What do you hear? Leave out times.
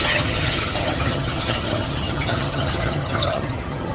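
Milk poured from a steel vessel into a stainless steel pot.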